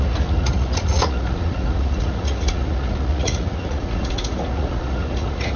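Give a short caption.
Scattered light clicks and small rattles of small tools and parts being handled, over a steady low hum.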